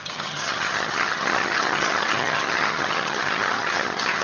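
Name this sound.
audience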